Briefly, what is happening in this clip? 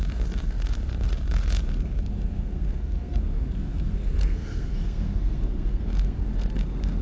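An old car driving at steady speed, heard from inside the cabin: a steady low rumble of engine and tyres on the road, with scattered light clicks and ticks over it.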